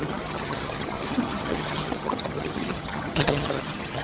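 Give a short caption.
Wind buffeting the microphone over water washing around a kayak at sea.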